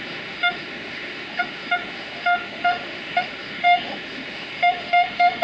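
Train horn on an approaching diesel multiple unit, sounding a string of short toots at one pitch and then a longer blast near the end. A steady high chirping of insects runs underneath.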